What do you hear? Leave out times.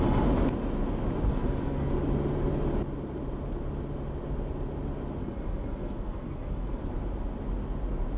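Car driving, with steady road and engine noise heard from inside the cabin.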